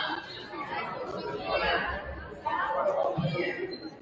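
Indistinct chatter of several people talking, echoing in a school gymnasium.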